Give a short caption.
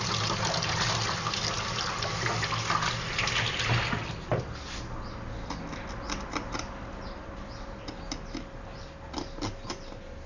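Tap water running into a sink as a gutted fish is rinsed of blood under the stream, with small knocks of handling.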